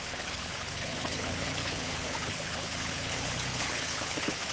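Jeep Wrangler engine running at low revs as it crawls over a rock step, with a steady rushing hiss underneath.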